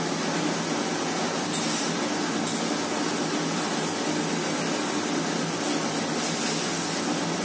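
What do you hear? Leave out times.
Steady motor hum and hiss from a steam ironing machine while a shirt is pressed, with a few short hisses of steam from the iron.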